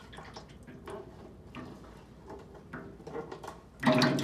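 Filtered maple syrup running out of a clear hose into a stainless bottling tank, with small irregular drips and splashes, then a sudden louder gush of flow about four seconds in.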